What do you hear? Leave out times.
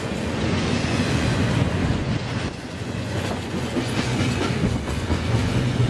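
A double-stack intermodal freight train's cars rolling past at close range: a loud, steady rumble and clatter of steel wheels on the rails, with a couple of brief dips in level as the cars go by.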